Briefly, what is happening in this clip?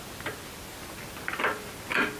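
Light metallic clicks and clinks, about a dozen at irregular spacing, each with a short ring, as an Allen key works small cap screws out of a plastic body panel.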